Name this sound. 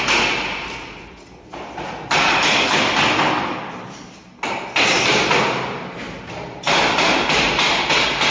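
knocking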